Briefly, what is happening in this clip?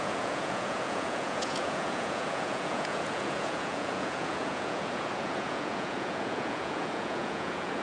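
Rocky river rapids: a steady rush of water flowing over boulders and small falls.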